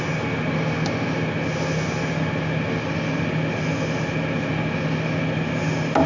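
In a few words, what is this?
room hum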